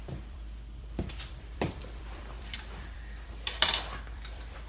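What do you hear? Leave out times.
Scattered metallic clinks and knocks of hand tools being handled.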